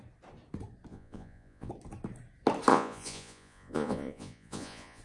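Hands working sticky slime, making many small clicks and pops, with glitter tapped out of small jars; a few louder squishes come a little past the middle.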